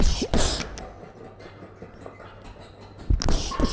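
Boxing gloves landing punches on a heavy bag: two quick strikes near the start, then two more shortly before the end.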